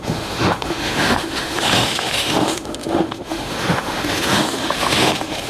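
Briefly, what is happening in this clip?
Crushed ice being bitten and chewed close to the microphone: dense, rapid, crackly crunching, with a low steady hum underneath for most of the time.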